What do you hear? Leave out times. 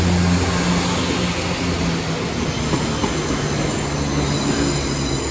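CrossCountry Class 170 Turbostar diesel multiple unit running into the platform: its underfloor diesel engines give a steady low drone that grows louder as the carriages pass.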